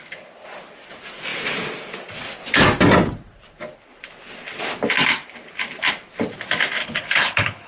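Plywood bulkhead panel being wrenched back and forth and pried loose inside a boat's hull: wood scraping and knocking. The loudest knocks come about two and a half seconds in, and a run of knocks and scrapes follows.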